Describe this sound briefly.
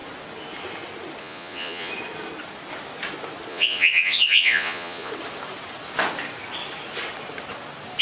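Red-whiskered bulbul singing.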